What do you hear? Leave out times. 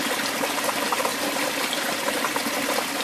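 Steady rush of flowing stream water.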